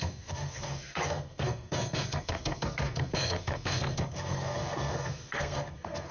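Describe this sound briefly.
Pestle pounding and grinding coriander seeds, black peppercorns, sea salt and brown sugar in a black mortar.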